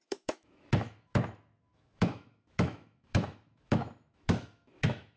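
A hammer striking a wooden board laid across a ring gear, driving the tight-fitting ring gear down onto the differential carrier. It opens with a few quick light taps, then settles into steady blows about two a second, each a sharp knock with a short ring.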